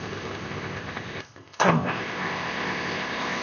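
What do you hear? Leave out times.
Metal lathe running.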